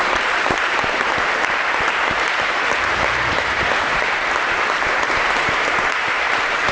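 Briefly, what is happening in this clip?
Audience applauding steadily, many people clapping.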